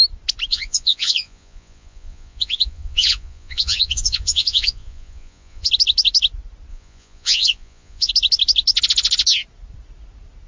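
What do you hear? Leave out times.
European goldfinch singing.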